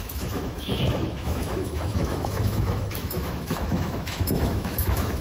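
A ridden horse's hooves striking the soft dirt footing of an indoor arena: a continuous run of dull thuds as it moves around the arena. The sharpest hoof strike comes near the end as it passes close by.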